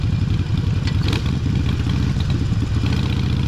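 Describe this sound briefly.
Harley-Davidson Forty-Eight XL1200X's 1200 cc air-cooled V-twin running through a Vance & Hines full exhaust system: a low, steady engine note with a few short clicks.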